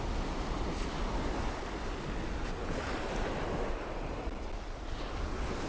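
Rough surf washing onto a sandy beach in a steady rush, with wind buffeting the microphone in a low rumble.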